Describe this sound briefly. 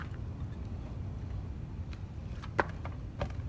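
Handling noises from work on a lawn edger's oil drain: scattered clinks, knocks and scrapes of tools and a plastic oil drain pan on concrete.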